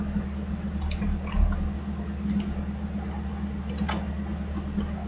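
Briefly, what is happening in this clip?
Computer keyboard typing in sparse, irregular keystrokes and small clusters of clicks, over a steady low hum.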